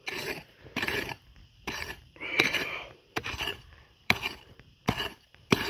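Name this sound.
digging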